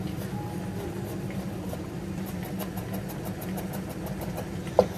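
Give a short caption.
Chef's knife cutting onion on a wooden cutting board: light cuts with three sharp knocks of the blade on the board, over a steady low hum.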